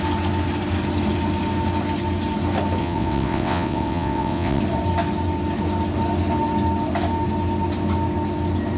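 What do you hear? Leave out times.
Water running through a washing machine's inlet hose and fittings over a steady machinery hum, with a few light clicks.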